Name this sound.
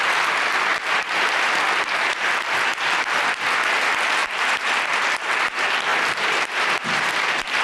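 audience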